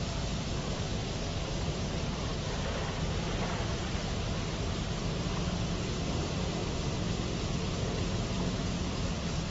Tamsui River, New Taipei City - Sitting on the river bank
Sitting on the river bank, Cicadas cry, The sound of the river
Zoom H2n MS+XY
New Taipei City, Taiwan, 18 July 2015, 06:39